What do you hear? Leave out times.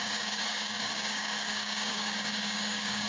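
CNC router spindle running steadily while its small end mill cuts a pocket in foam: a steady high hiss over a constant low hum.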